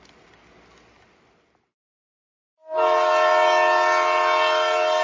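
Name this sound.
train horn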